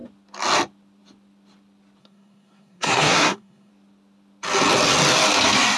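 A 1950s Tri-ang model railway's small tank engine and turntable at work: three short bursts of rough whirring and rubbing, the last and longest about two seconds. A steady low electrical hum runs underneath.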